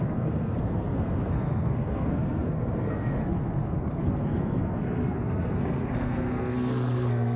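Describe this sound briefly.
Mount Merapi erupting: a loud, continuous low rumble.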